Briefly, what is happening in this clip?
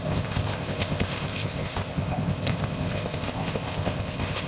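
A boat's motor runs at a steady low speed, making a continuous, even low drone.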